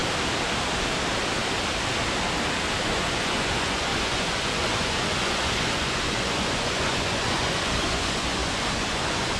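Gveleti Big Waterfall, a tall mountain waterfall plunging down a rock face into a pool, making a steady, even rushing noise.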